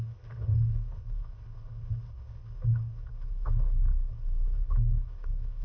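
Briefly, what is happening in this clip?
Sounds of a fishing boat sitting on open water: a low, pulsing rumble.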